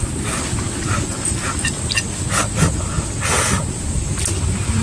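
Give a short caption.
A person blowing on hot grilled fish and picking at its flesh with a stick, with soft puffs of breath and scattered small clicks and scrapes; two sharp clicks stand out.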